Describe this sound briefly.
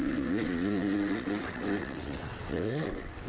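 Yamaha YZ250X two-stroke dirt bike engine, revved hard and backed off over and over.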